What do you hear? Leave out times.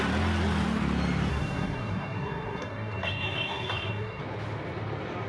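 Street traffic.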